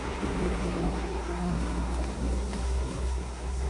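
Pork skewers and chicken sizzling on an electric grill, as a steady hiss over a low rumble.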